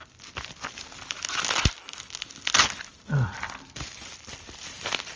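Plastic bubble wrap crinkling and crackling as it is pulled open by hand, with the sharpest crackle about two and a half seconds in.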